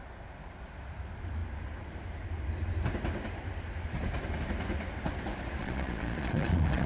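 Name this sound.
train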